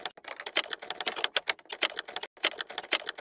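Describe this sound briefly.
Rapid, irregular typewriter-style typing clicks, with a couple of brief pauses.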